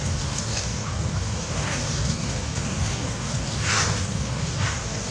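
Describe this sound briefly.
Steady low rumble of wind on the microphone, with a few brief rustles above it.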